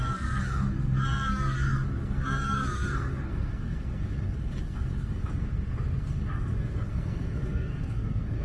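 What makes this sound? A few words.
crow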